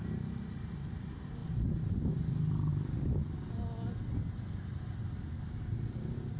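Motorcycle engine running under wind noise on the microphone, swelling louder for a couple of seconds about one and a half seconds in.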